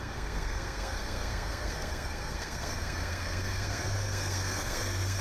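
Traffic on a rain-soaked city street: tyres hissing on wet pavement over a low engine rumble. The sound grows louder over the last couple of seconds as a vehicle passes close.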